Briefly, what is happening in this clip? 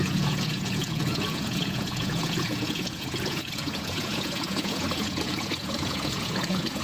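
Water flowing steadily through a small roadside drain channel, a continuous rushing trickle over stones.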